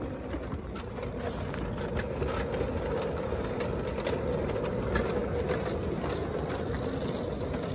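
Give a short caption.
5-inch gauge live steam locomotive running with a train, steam exhaust mixed with the clatter of wheels on the track.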